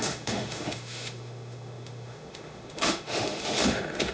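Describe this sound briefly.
A hand tool scraping and slicing along the packing tape on the seam of a cardboard box, in several separate strokes.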